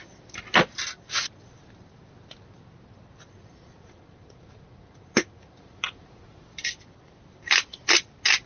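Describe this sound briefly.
Rubbing and scraping of something being handled, with scattered sharp knocks.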